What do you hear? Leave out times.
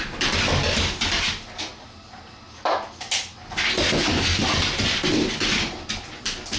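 Boxer dog scrambling after a laser dot, her claws and paws scrabbling, skidding and thumping on the floor in quick spells.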